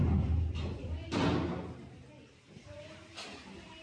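Indistinct talking, with a heavy thump at the very start and a second sharp knock about one and a half seconds in.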